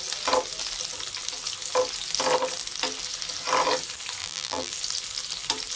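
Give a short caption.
Chopped onion sizzling in hot oil in a frying pan, with irregular scrapes and taps of a slotted metal spatula stirring it against the pan.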